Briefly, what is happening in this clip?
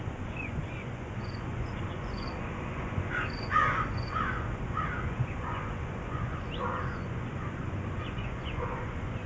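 Nature soundtrack of a dog-sitter DVD playing through a TV.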